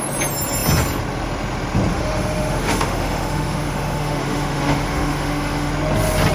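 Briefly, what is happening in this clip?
Side-loader garbage truck running on the street: its diesel engine idles, rises in pitch as the truck moves off and drops again as it slows, with air-brake hiss and a couple of sharp metallic knocks.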